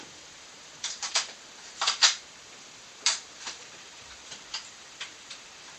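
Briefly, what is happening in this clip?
About ten faint, irregularly spaced clicks and taps of rechargeable batteries being pushed into a plastic battery holder.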